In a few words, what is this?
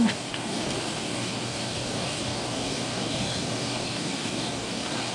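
cat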